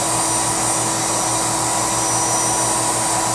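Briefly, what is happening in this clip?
Barrel-type canister vacuum cleaner running continuously. Its motor gives a steady hum and whine over the rush of air being sucked through the hose.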